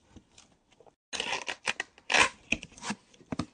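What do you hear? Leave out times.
Large cardboard box being opened and handled.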